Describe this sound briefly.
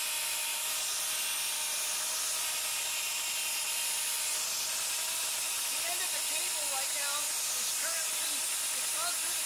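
Motorized drain-snake machine running steadily, a constant motor whine over a hiss, as its spinning cable works through a drain line and breaks up the paper products clogging it.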